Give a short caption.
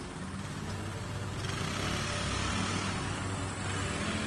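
City street traffic: car engines running at low speed.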